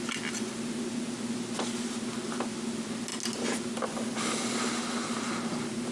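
Small clicks and taps of a celluloid Parker Vacumatic fountain pen being handled and uncapped, the cap set down on the desk, followed by a brief rustle, over a steady low hum.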